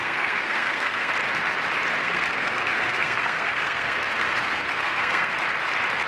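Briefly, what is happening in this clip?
Long, steady applause from a large audience of many hands clapping together.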